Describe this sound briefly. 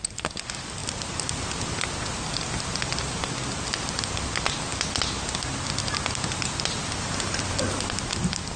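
Wood fire burning in a small FireHiking tent stove, crackling with sharp, irregular snaps and pops.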